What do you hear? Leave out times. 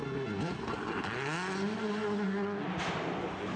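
Citroën Xsara WRC rally cars' turbocharged four-cylinder engines revving hard and dropping back through gear changes as the cars power through corners, in several separate passes. Tyre noise is heard at times.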